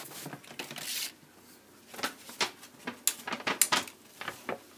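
A cat's paws and claws clicking and scraping on a dry bathtub, with small paper slips rustling. There is a soft rustle at first, then a run of quick clicks and scrapes from about two seconds in.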